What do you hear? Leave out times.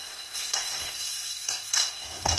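Chicken pieces sizzling as they sauté in hot oil in a metal kadhai over high heat, while a metal spoon stirs and scrapes against the pan in frequent short knocks.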